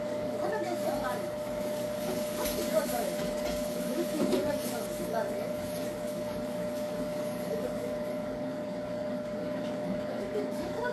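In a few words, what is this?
food grinder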